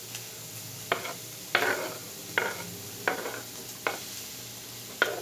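A metal spoon scraping and tapping chopped onion off a wooden cutting board into a bowl, about six short strokes under a second apart. Faint steady sizzling of pork frying in a pan underneath.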